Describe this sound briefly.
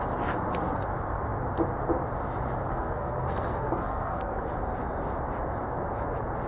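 Black permanent marker writing on a metal can: a long run of short scratchy strokes over a steady low background noise.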